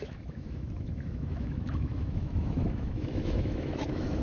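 Wind buffeting the microphone over water slapping at an inflatable boat, with a hooked queenfish splashing at the surface beside the boat.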